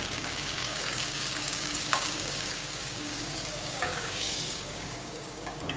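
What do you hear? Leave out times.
Onions and garlic sizzling in hot oil in a pan as they are stirred.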